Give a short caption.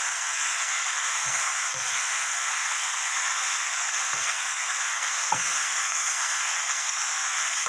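Fish cake and aged kimchi sizzling steadily in a nonstick frying pan over high heat while being stir-fried with a silicone spatula, with a few light knocks of the spatula against the pan.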